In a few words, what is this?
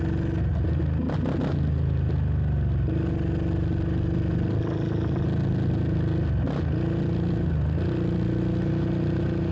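ATV engine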